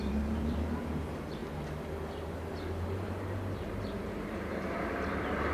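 Summer small-town ambience: a low, steady engine rumble of passing traffic, swelling louder near the end as a vehicle draws close, with small birds chirping over it.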